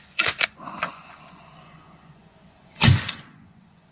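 A .22 SIG Sauer ASP20 gas-piston break-barrel air rifle being cocked and fired: a few clicks as the barrel is broken and closed in the first second. About three seconds in comes a single sharp shot, followed closely by a fainter crack.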